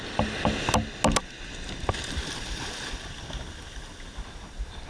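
Surf washing up the beach: a steady hiss of foaming water. A few sharp clicks and knocks come first, in about the first second and a half.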